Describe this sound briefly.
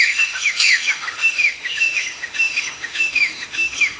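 Grey francolin calling.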